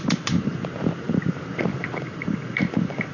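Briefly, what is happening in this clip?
Gas stove's electric spark igniter clicking rapidly as a burner is lit.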